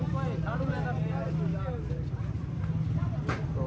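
Steady low rumble of street traffic with people talking in the background, and one sharp click near the end.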